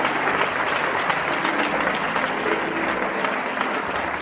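A large congregation applauding: a dense, continuous patter of many hands clapping, easing slightly near the end.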